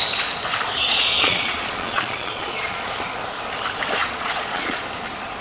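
Several people wading through a shallow stream, water sloshing and splashing around their legs with each step in irregular splashes.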